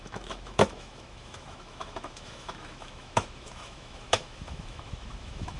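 A cardboard box being opened by hand: cardboard flaps worked open with light taps and scrapes, and three sharp cracks, one about a second in and two more a second apart past the middle.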